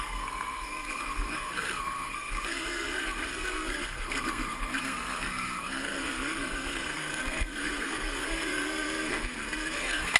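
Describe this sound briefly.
Honda CR250's two-stroke single-cylinder engine, heard from the rider's helmet, revving hard under load as the dirt bike climbs. Its pitch keeps rising and falling with the throttle.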